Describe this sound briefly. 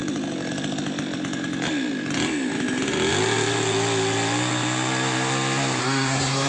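Two-stroke chainsaw running at high revs.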